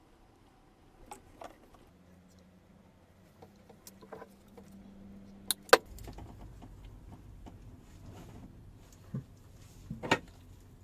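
Scattered clicks and metallic clinks of hand tools and small wire connectors being handled, with two sharp snaps close together about five and a half seconds in and more single clicks near the end.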